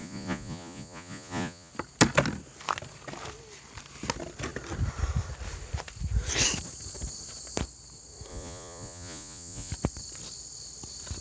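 Insects keep up a steady high-pitched drone. Over it come footsteps on grass and scattered knocks and rustles from a phone being carried and handled, with the sharpest knock about two seconds in and a rustle about six and a half seconds in.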